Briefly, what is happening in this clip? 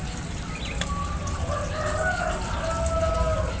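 A rooster crows faintly.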